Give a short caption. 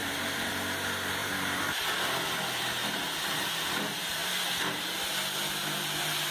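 Bosch jigsaw cutting through a plaster ceiling, its motor and blade stroke running continuously with the pitch shifting up and down in steps as the cut goes. A steady high whine runs underneath throughout.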